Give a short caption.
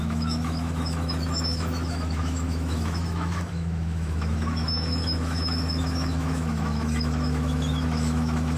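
Heavy diesel engine of earthmoving machinery running.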